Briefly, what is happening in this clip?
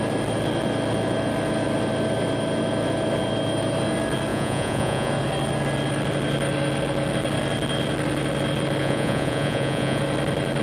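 Helicopter engine and rotor noise heard inside the cabin in flight: a steady, loud drone with a low hum and a constant high whine over it.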